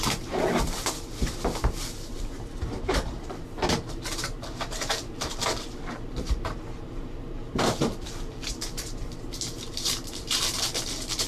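Hands handling a cardboard trading-card box and foil card packs: scattered taps, clicks and rustles, a louder knock a little past the middle, then foil wrappers crinkling near the end.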